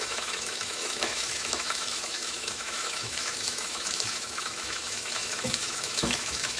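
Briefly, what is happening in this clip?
Beef steak sizzling as it sears in a hot pan: a steady frying hiss with scattered pops and crackles.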